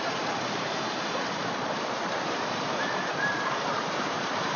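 Steady splashing and hiss of a public square's fountain jets, with faint distant voices of people on the square.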